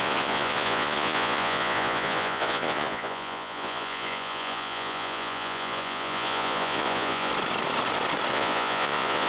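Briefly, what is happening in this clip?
Onboard sound of a racing go-kart at speed: the kart's engine running hard, with rushing, crackly wind noise on the microphone.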